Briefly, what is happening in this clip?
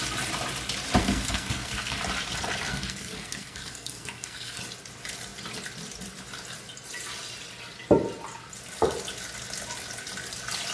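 Hot water and boiled potato chunks poured from a pot into a stainless-steel colander in a steel kitchen sink.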